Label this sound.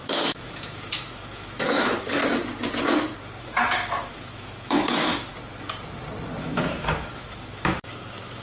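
cutlery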